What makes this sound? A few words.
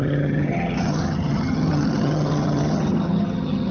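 car engine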